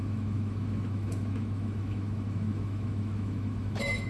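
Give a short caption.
A steady low kitchen hum, with scattered clicks and knocks of cookware and utensils.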